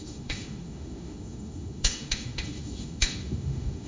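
Chalk writing on a blackboard: a few sharp taps and short scrapes as symbols are put down, the loudest tap about two seconds in and another just after three seconds.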